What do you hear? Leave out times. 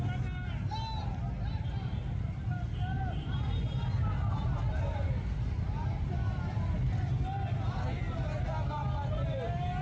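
Many motorcycle engines running together in a slow-moving rally, under the voices of a large crowd calling and talking over one another.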